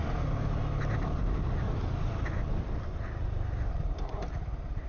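Honda Grom's 125 cc single-cylinder engine running as the bike rides along a wet street, under heavy wind rush on the microphone and tyre noise. The low engine hum fades after about a second and a half, leaving mostly wind and road noise, which ease slightly near the end.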